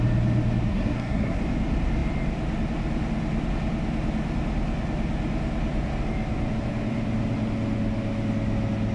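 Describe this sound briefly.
Mercedes-Benz Citaro O530G articulated city bus heard from inside the passenger cabin while driving.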